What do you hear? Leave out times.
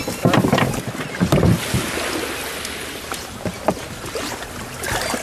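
A short wooden club knocking a fish against a boat's wooden gunwale to kill it.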